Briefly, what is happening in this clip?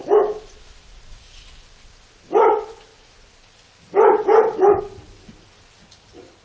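A dog barking.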